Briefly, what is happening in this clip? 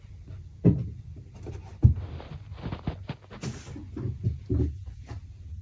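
Kittens playing.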